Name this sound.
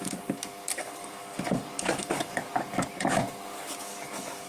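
soldering iron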